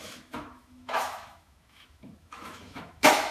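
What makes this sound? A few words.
drywall knife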